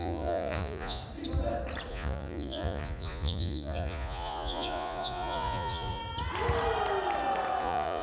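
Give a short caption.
A basketball bouncing on a hardwood gym floor, with voices over it.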